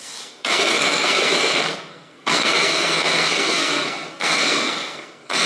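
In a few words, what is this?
food chopper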